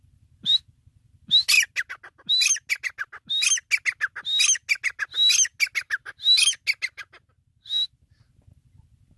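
Grey francolin calling. A couple of single sharp, high notes come first, then a run of loud, rapidly repeated phrases about once a second for some six seconds, and a last single note near the end.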